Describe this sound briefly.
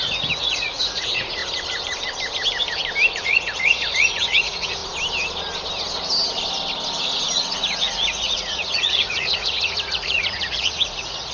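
Finches twittering and chirping, many short high calls overlapping throughout.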